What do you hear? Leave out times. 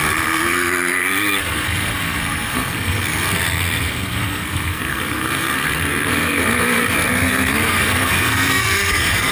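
Motocross dirt bike engine heard onboard, revving up and falling back in pitch several times as it accelerates along the track.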